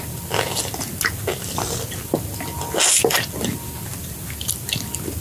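Close-miked wet mouth sounds of eating by hand: small lip smacks and clicks, with one loud slurp about two and a half seconds in as a lime wedge is sucked.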